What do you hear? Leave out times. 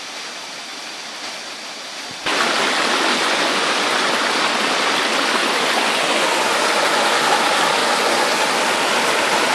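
Water rushing and splashing over the limestone tiers of a waterfall, a steady noise.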